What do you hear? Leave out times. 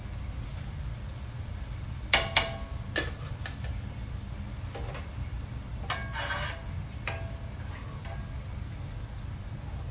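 Metal tongs and a ladle clinking and scraping against a nonstick wok and a plastic food-processor bowl as fried onions are lifted out of the oil, in irregular strikes over a steady low hum.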